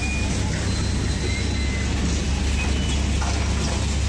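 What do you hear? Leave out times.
Sugar mill's hydraulic cane tippler running with a steady, loud low hum and hiss as it tilts a loaded tractor trailer to tip out sugarcane. Short high chirps come and go over the machinery.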